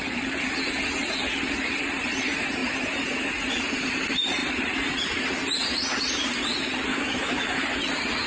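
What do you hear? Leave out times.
A shallow mountain stream running steadily over rocks.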